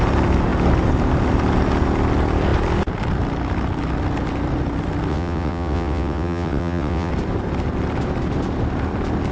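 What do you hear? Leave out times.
Motorcycle engine running under way with steady wind rushing over the action camera's microphone.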